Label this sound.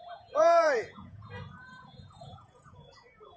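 shout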